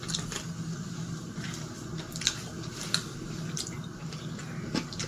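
Sears/Emerson Turn of the Century ceiling fan's KB55 motor running quietly on a capacitor speed-test rig: a faint steady low hum, with a few light ticks.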